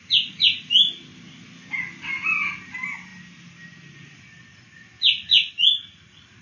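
Red junglefowl rooster crowing twice, about five seconds apart. Each crow is short and shrill, made of three quick falling syllables, and softer calls come in between.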